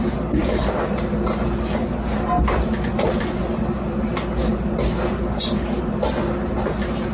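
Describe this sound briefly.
Hands kneading bread dough by hand in a stainless steel bowl.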